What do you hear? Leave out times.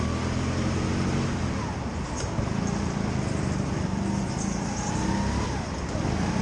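Go-kart petrol engine heard onboard, its note repeatedly picking up and falling away as the kart accelerates and slows, with a thin higher whine that climbs each time it picks up speed.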